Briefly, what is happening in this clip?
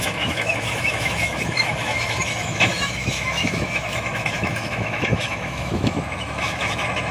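Shantui SD22 crawler bulldozer's diesel engine running steadily under load as the dozer pushes soil and rock.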